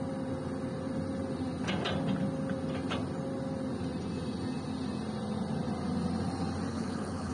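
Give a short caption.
Diesel engines of a Hyundai crawler excavator and a dump truck running steadily at a loading site.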